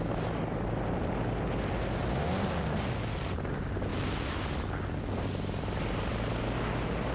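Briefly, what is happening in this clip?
Paramotor engine and propeller droning steadily in flight.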